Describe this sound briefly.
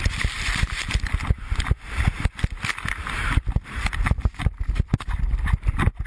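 A snow shovel sliding fast down packed snow, its blade hissing over the surface with wind rushing over the action camera's microphone.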